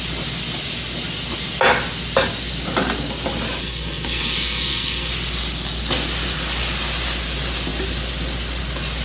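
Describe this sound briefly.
Apple hand pies sizzling in butter in a skillet.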